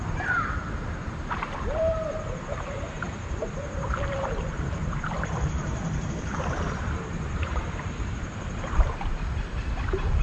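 Creek-side ambience: a steady, high-pitched insect trill over faint moving water, with a few short chirps and scattered light clicks.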